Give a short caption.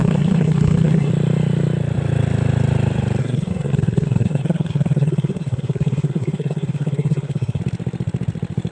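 Small motorcycle engine running as it rides along a rough dirt track, with a rattle of the ride over the bumps.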